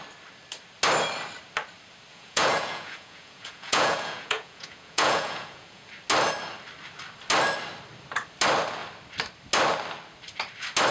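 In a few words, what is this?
pistol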